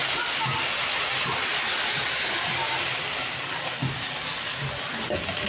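Hot pan sizzling as coconut milk is poured in over shredded taro leaves, the hiss slowly dying down. A few sharp knocks about four and a half seconds in.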